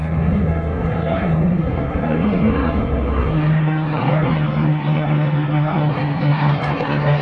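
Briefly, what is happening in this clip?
Propeller aircraft's piston engines running steadily.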